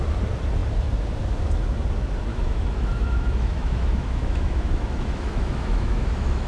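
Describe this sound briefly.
Steady low rumble of wind buffeting an action camera's microphone while a bicycle rolls over stone paving.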